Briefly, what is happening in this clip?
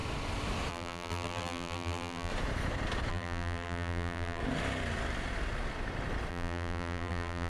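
Husqvarna Norden 901's parallel-twin engine running steadily under way, heard from the bike with continuous wind and road noise.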